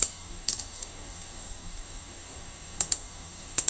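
A few separate, sharp clicks of computer keys and a mouse, spaced unevenly over a faint steady hiss: two near the start, a close pair about three seconds in, and one more near the end.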